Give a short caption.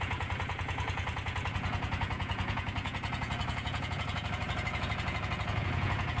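Boat engine running steadily with a rapid, even chugging.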